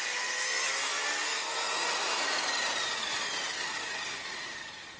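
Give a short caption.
Electric power tool running on wood.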